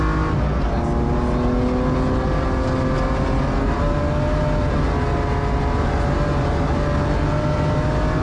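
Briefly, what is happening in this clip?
BMW E36 rally car's engine pulling hard on gravel, heard from inside the car.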